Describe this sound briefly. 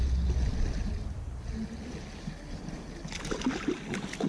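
Stream water running, with wind rumbling on the microphone, while a hooked trout is reeled in on a spinning reel.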